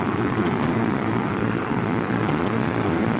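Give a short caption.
Road traffic passing close by on a multi-lane bridge.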